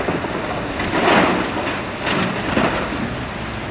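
Blasted rock sliding out of a wheel loader's tipped side dump bucket and falling into a steel dump truck body, in several rattling bursts, the loudest about a second in, with smaller ones near two and three seconds. The loader's engine runs steadily underneath.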